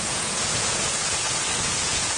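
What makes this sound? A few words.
thunderstorm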